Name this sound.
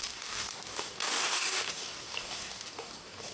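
chainsaw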